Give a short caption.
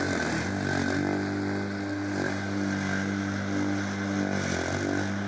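A 5 hp lawn mower engine running at a steady speed, with occasional brief clatters over it.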